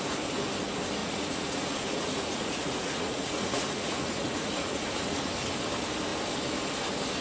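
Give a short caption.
High-voltage arcs crackling and hissing steadily inside a plasma display panel, fed about 2 kV from a stack of two microwave oven transformers.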